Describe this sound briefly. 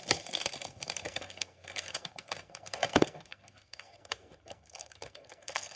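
A cardboard trading-card hanger box being torn open and its cellophane-wrapped stack of cards pulled out and unwrapped.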